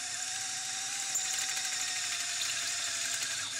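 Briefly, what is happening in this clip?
Electric drill with a step drill bit boring a hole through thin material in the engine housing, a steady whine.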